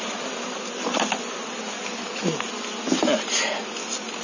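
Honeybees buzzing in a steady hum around an opened hive, with one sharp knock about a second in from the wooden comb frame being worked loose.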